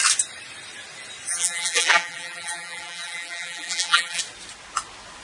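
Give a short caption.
Scissors cutting black adhesive tape, with the tape crackling as it is pulled off the roll and handled: a scatter of short, sharp snips and rustles.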